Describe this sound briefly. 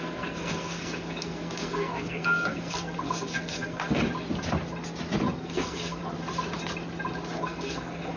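Scattered light clicks and taps over a steady low hum.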